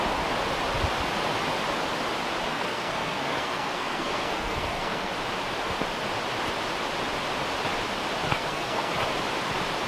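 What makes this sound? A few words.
stream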